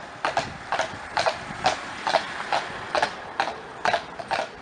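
Horse's hooves clip-clopping at a steady walk on an asphalt road, about two strikes a second, as it pulls a carriage.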